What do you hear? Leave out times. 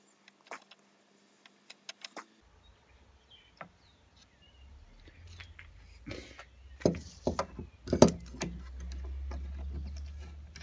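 Metal bar clamps being handled and tightened onto a wooden frame corner: scattered metallic clicks and knocks as the sliding jaw shifts on the bar and the screw is turned.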